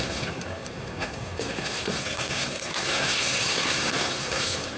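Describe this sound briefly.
Bubble wrap and plastic packaging rustling and crinkling in irregular bursts as it is handled.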